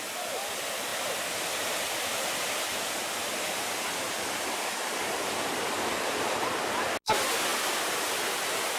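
Loud, steady rush of water cascading down the rock terraces of Dunn's River Falls, close to the microphone. The rush breaks off for a split second about six and a half seconds in, then goes on unchanged.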